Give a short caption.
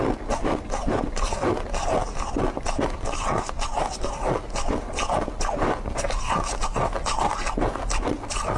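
Refrozen shaved ice being bitten and chewed close to the microphone.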